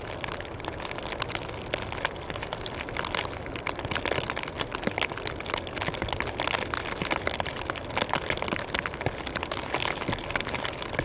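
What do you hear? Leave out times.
Heavy snowfall ambience: a faint steady hiss with frequent irregular soft ticks and crackles of snow landing.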